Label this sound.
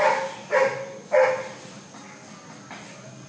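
dog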